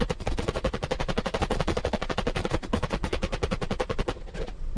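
Hammer tapping a white Vibram Cristy rubber outsole down onto a shoe's leather midsole on an iron shoe last, seating the contact-cemented sole. The taps come fast and even, more than ten a second, and grow fainter near the end.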